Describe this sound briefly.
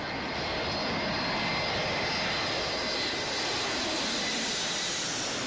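Four-engine jet airliner on approach with its gear down, passing low overhead.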